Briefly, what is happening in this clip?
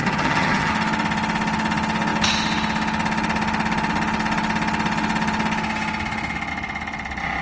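CR318 common rail injector test bench running a Bosch diesel injector test: the injector clicks rapidly and evenly as it is pulsed, over the hum of the bench's drive and pump.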